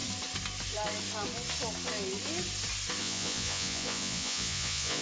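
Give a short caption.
Chopped onion frying in hot oil in a stainless steel frying pan: a steady sizzle, with the onion stirred with a spoon.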